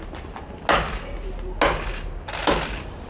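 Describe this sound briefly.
An axe chopping wood.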